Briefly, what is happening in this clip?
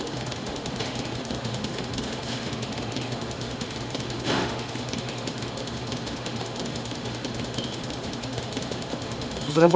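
Electric stand mixer running steadily, whipping a meringue until the bowl cools.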